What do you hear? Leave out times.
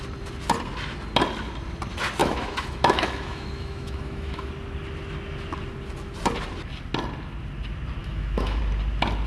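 Tennis rally.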